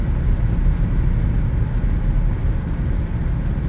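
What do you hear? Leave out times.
Jeep Wrangler driving with the windows down: steady wind rushing through the open cabin over a low rumble of road and engine noise.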